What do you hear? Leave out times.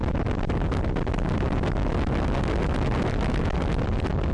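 Electric fan's airstream blowing straight onto the microphone: a loud, steady rush of wind noise with fast, irregular buffeting.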